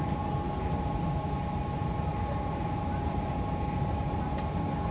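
Mumbai local electric train standing at the platform, its equipment giving a steady hum with a constant high whine.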